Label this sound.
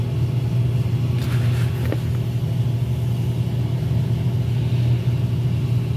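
paper rustling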